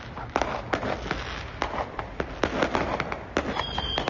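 Firecrackers and fireworks going off in rapid, irregular bangs, several a second, over a steady low rumble.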